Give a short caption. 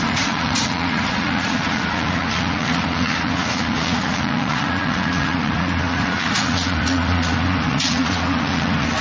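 Wing Chun gor sau sparring: irregular sharp slaps and taps of forearms and hands meeting as the two partners strike and block, over a steady rushing background noise.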